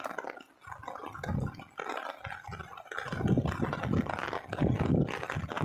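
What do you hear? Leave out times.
Heavy rain falling, heard on a handheld phone's microphone while walking.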